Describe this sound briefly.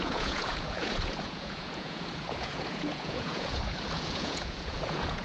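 Shallow bay water lapping and splashing around a wading angler, with wind on the microphone.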